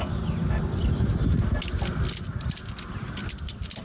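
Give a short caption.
Ratchet strap being cranked tight over a dirt bike's rear tire.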